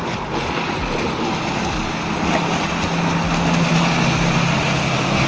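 Steady engine drone of a passing motorboat, growing gradually louder from about halfway in, over a steady hiss of wind and water.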